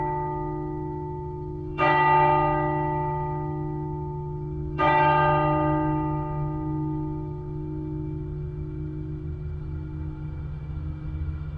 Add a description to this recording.
3uhr glocken der kirche st.gereon, soundmap nrw - social ambiences - sound in public spaces - in & outdoor nearfield recordings